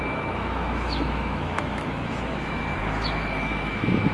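A high-wing light single-engine plane landing, its engine a steady distant drone. A few short bird chirps come over it, and gusts of wind buffet the microphone near the end.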